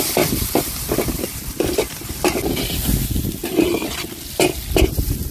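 Sliced onions sizzling in hot oil in a wide metal pan. A spatula scrapes and knocks against the pan about twice a second as they are stirred.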